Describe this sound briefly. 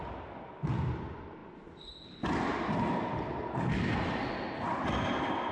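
Racquetball rally in an enclosed court.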